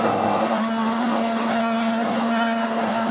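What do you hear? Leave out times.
4x4 engine running, heard from inside the cab.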